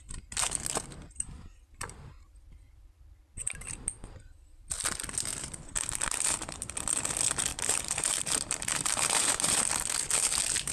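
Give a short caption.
Thin clear plastic wrapping crinkling and tearing as it is pulled open by hand.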